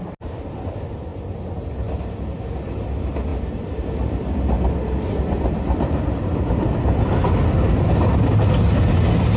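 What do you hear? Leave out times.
JR Shikoku 2700 series diesel express train passing: a low engine rumble and wheels clacking over rail joints.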